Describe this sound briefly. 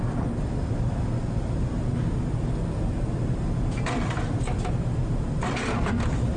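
Matrix Elete quad-seal vertical form-fill-seal bagging machine running a few cycles.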